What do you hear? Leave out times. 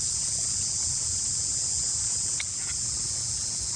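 Steady high-pitched insect chorus, an unbroken buzz, with a few short clicks and rustles on top.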